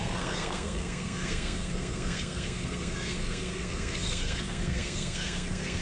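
Outdoor background sound: a steady low hum under a run of short, quickly repeated high chirps.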